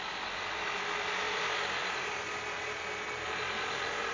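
Small engine of a three-wheeler auto-rickshaw running steadily as it drives, getting a little louder about a second in.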